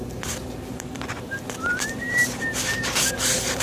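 A high, thin whistle that glides upward about halfway through, is held briefly, then breaks into a few short notes, over a steady low hum, with a few sharp clicks.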